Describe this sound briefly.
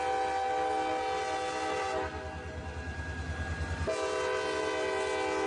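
A diesel locomotive train rumbles past with a fast, even clicking.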